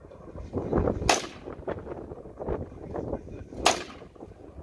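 Two gunshots about two and a half seconds apart, each a sharp crack with a short tail, fired at a target.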